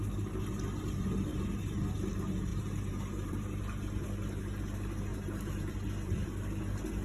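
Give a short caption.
Water from a barrel-style garden fountain pouring and splashing steadily into the basin below, with a steady low hum.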